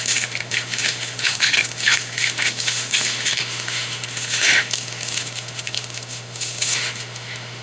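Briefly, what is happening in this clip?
Steak knife sawing through a bacon-wrapped filet, with crisp crackling and tearing of the bacon and sharp clicks of the knife and wooden fork against the board.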